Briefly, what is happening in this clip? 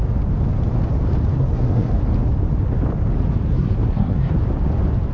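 Steady low wind rumble buffeting the microphone while riding along a paved path.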